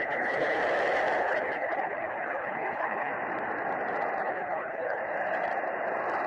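Panavia Tornado's twin RB199 turbofans in full reheat on a take-off run: a loud, steady roar of jet noise that eases slightly about one and a half seconds in.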